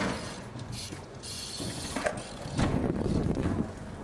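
BMX bike rolling and coasting on a concrete skatepark floor, its rear hub's freewheel clicking over the noise of the tyres. The sound jumps up suddenly at the start and swells louder near the end.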